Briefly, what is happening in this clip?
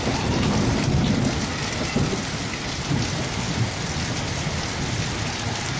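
Heavy rain falling steadily.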